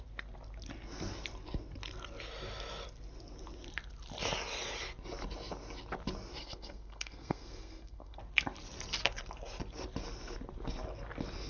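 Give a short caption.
Close-miked chewing of rice and egg curry eaten by hand: many small wet smacks and clicks of the mouth.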